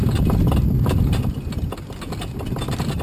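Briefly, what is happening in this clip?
Miniature Seagrave-style fire truck driving over bumpy grass.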